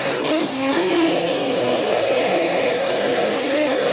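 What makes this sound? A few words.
tractor engine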